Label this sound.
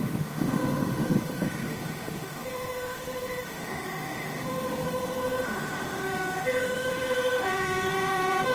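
fire engine siren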